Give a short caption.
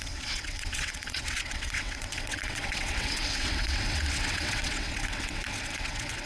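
Snowboard sliding through fresh powder snow: a steady hiss scattered with small crackling clicks.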